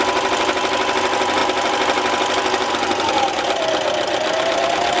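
Electric sewing machine running steadily, stitching fold-over elastic onto the fabric, with a rapid even needle rhythm under the motor whine. The whine dips briefly in pitch a little past halfway as the machine slows, picks up again, and the machine stops near the end.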